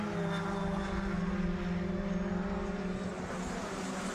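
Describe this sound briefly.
Formula Ford race cars passing at speed, their engines running hard at high revs.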